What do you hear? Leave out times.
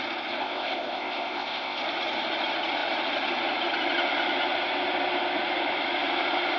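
Maxxi Bimo 102 rice combine harvester running as it harvests, its engine and threshing machinery growing steadily louder as it comes closer.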